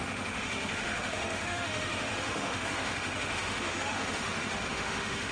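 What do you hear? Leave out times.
Busy bus-station din: a crowd of voices over steady engine noise from the buses.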